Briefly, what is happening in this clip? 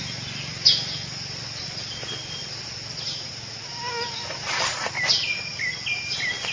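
Forest ambience.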